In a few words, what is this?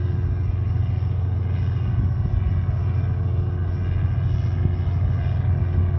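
engine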